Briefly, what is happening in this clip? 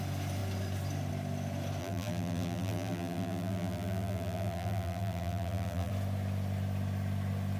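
Kubota D1105 three-cylinder diesel engine of a 2016 Jacobsen AR3 rotary mower running at a steady speed, with a few brief clicks.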